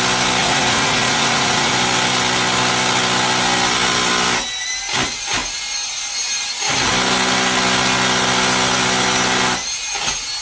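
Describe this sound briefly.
Cordless drill boring into a brick wall.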